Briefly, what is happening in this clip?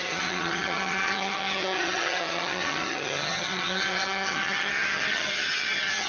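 The two small model engines of a four-wing (quadruplane) control-line model plane running steadily as it flies in circles. Their pitch keeps rising and falling as the plane passes round the circle.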